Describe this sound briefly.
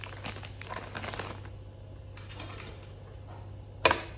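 Crinkling and rustling with many small clicks over a steady low hum.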